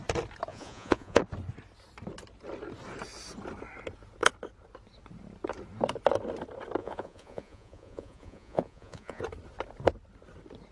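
Scattered sharp plastic clicks and knocks with rustling: a 12 V accessory plug being handled and pushed into a car's centre-console power outlet.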